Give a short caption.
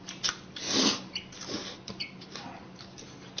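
Close-up eating sounds: noodles slurped from a bowl, with wet mouth clicks and smacks of chewing.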